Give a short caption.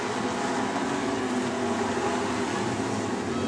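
A pack of dirt-track Super Stock race car engines running loud and continuous, their pitch rising and falling as the cars accelerate and lift around the oval.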